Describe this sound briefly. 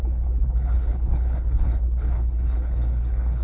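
Car driving slowly over a rough, broken lane, heard from inside the cabin: a steady low road and engine rumble with frequent short knocks and rattles as the wheels hit bumps and potholes.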